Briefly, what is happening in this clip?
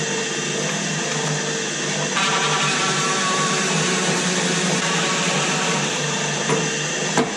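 Pedestal drill motor running steadily with a large hole saw in the chuck.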